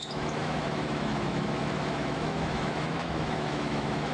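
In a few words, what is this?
car engine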